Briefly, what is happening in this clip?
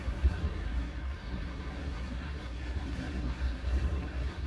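Freight train's tank cars rolling past with a steady low rumble and a few knocks from the wheels.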